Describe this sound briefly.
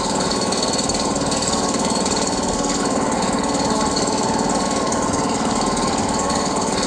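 Anest Iwata Crown 2 hp reciprocating air compressor running steadily, its electric motor driving the belt-driven piston pump that fills the 160-litre tank.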